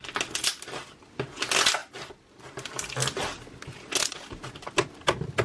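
Purple borax slime being squeezed and kneaded by hand, giving irregular squishing sounds and sharp clicking pops.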